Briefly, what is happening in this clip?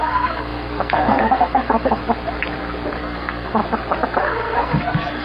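Chickens clucking in short bunches.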